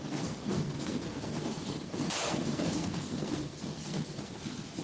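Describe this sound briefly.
Many children running barefoot on judo tatami: a steady stream of soft footfalls on the mats.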